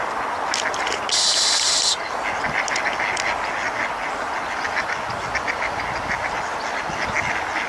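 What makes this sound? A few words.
duck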